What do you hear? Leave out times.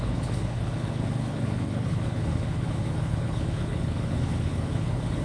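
Two-stage snowblower's small engine running steadily as it clears deep snow, heard through window glass.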